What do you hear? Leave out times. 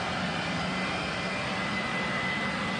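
Ryobi 110 V, 1050 W electric blower-vacuum running steadily in vacuum mode on its low speed setting, a constant motor and fan hum with a thin high whine.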